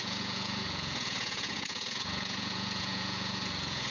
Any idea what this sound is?
Sound effects > Other mechanisms, engines, machines
oilburner dies lq
Audio exported from a video i took of the Quantum 65 mower running and in the end, finally giving out. The silent pauses are me removing my voice from the audio file (to protect my identity, and stuff). Recorded with my phone, but NOT through Dolby On therefore the lower quality.
fourstroke, engine, motor, rodknock, four-stroke, mower, engine-failure